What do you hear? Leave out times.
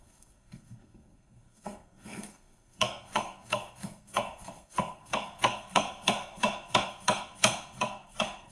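Kitchen knife chopping banana slices on a wooden cutting board.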